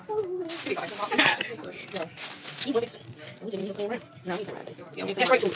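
Indistinct voices talking in a small room, no clear words, with a couple of brief hissing noises.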